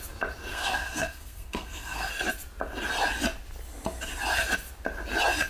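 Freshly sharpened knife cutting into a small wooden board in short repeated strokes, about two a second: a sharpness test on wood.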